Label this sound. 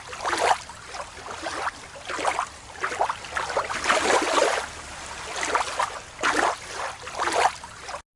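water splashing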